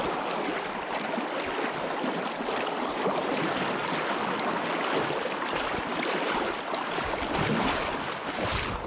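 Steady rush of fast, shallow river water running over a gravel riffle, close to the microphone, with a little wind buffeting the microphone near the end.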